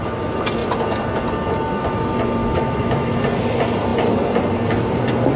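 Steady hum and thin whine of running jet aircraft equipment on a flight line, with scattered light clicks and taps and a sharper tap near the end.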